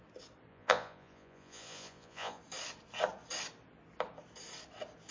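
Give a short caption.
Low-angle block plane chamfering the edges of a small wooden plaque: a series of short, irregular scraping strokes as the blade shaves wood, with a few sharp knocks of the plane against the work.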